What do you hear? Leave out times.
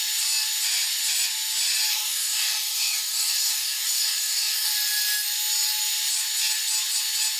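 A small handheld rotary tool spins up and carves a groove into a wooden handle slab along a traced line, a steady high motor whine over a rough cutting noise.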